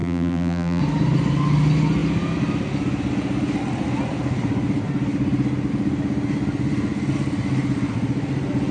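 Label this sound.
engine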